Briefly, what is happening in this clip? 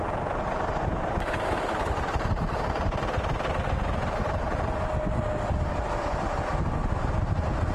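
Go-kart engine running at speed as the kart laps the track, its whine wavering up and down with speed over a loud, steady rumble.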